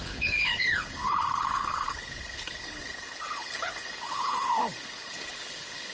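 The Dilophosaurus's film call, given twice. Quick falling chirps lead into a warbling trill of about a second, then shorter chirps and a second warbling call that falls away, over the steady hiss of heavy rain.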